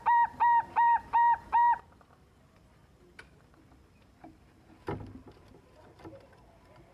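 Young silver-morph zebra dove (perkutut) singing a run of short, clear, rising-and-falling cooing notes, about three a second, which stops a little over one and a half seconds in. After it come only a few soft knocks.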